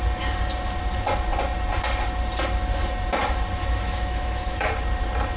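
Scattered light clicks and knocks, about six of them, from a power plug and cord being handled and pushed into a power board, over a faint steady hum.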